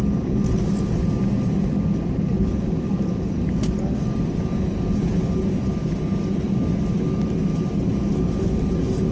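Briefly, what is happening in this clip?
Airbus A320 cabin noise while taxiing: the jet engines at idle give a steady low rumble and hum with a few held tones.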